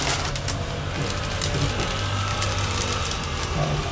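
Clear plastic plant bag crinkling and rustling as it is pulled open and handled: a run of small irregular crackles.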